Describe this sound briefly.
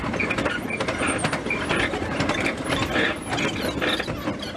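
Choshi Electric Railway 3000-series electric train running along the track, heard from the cab.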